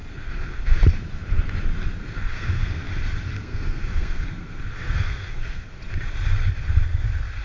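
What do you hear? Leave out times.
Wind buffeting the microphone of a skier's GoPro Hero 3 on a downhill run, a gusty low rumble, over the steady hiss of skis running on snow, with a few sharp knocks.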